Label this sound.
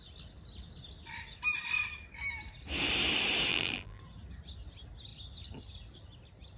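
bird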